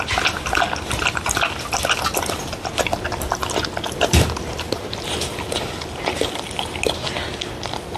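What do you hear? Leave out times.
Dog lapping pet milk from a stainless steel tray, a fast run of wet laps with the tongue and muzzle now and then clinking the metal.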